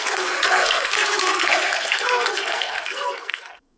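Studio audience applauding, with cheering voices in the crowd, fading out about three and a half seconds in.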